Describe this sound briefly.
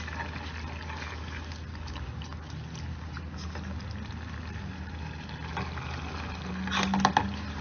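A ladle stirring thick gravy in a pan.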